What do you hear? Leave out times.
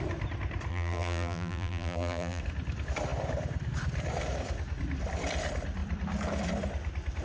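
A small engine runs steadily throughout, low and continuous.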